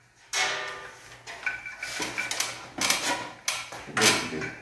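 Knocks and clinks of the split air conditioner's metal wall-mounting plate and tools being handled during fitting, about half a dozen irregular hits, some with a short metallic ring.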